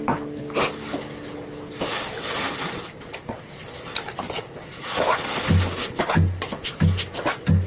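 Chef's knife cutting octopus tentacles on a wooden cutting board: faint scattered clicks of handling first, then about five short knife strokes knocking on the board over the last few seconds.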